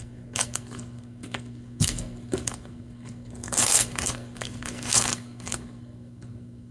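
Foil trading-card booster pack wrapper crinkling as it is torn open by hand, after a few light clicks of cards being set down. The two loudest crinkly bursts come about three and a half and five seconds in.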